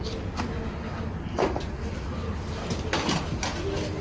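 Scattered knocks and clicks of handling work, with one sharp knock about one and a half seconds in and a scraping rustle about three seconds in.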